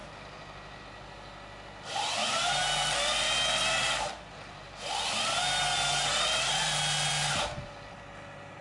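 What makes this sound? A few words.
chainsaw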